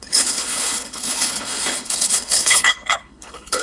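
Kitchen clatter of pots, pans and utensils: a knock at the start, a steady hissing clatter, then a few quick metallic clinks about two and a half seconds in.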